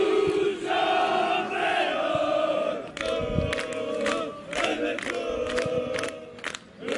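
Group of football supporters chanting loudly in unison, with regular sharp claps joining in from about the middle of the chant.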